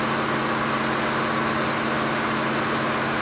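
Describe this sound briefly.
1968 Pontiac GTO's V8 running steadily at cruising speed, heard from inside the cabin with road noise. The engine note holds a constant pitch.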